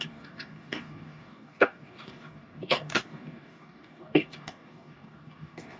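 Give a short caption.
Cardboard LEGO advent calendar box being handled and pried at for its taped flap: irregular taps, clicks and short scrapes of cardboard under the fingers.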